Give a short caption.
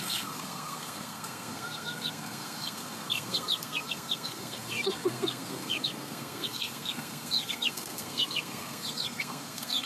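Young chickens peeping in short, high, falling chirps as they peck at worms.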